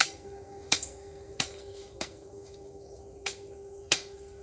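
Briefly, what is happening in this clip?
A machete chopping into a nipa palm fruit head.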